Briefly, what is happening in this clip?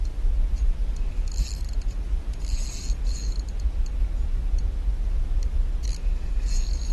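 Spinning reel being cranked in short spells, a fast ticking whir, while a hooked bass is played in on light line. Heard over a steady low rumble.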